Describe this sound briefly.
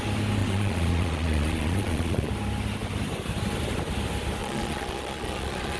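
Motor cruiser's engines running steadily underway, a low drone with wind and water rushing past the hull.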